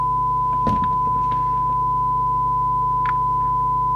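A steady, single-pitch test tone: the signal generator's modulation tone heard through the President Walker ASC CB radio's receiver as its S-meter is set to S9 on a 100-microvolt signal. A low hum lies under it, and there is a faint click about a second in.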